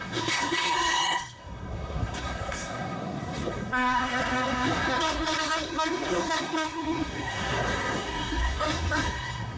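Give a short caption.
A convoy of trucks passing one after another, blowing their air horns again and again: long blasts and short toots, several of them chords of a few tones like train horns.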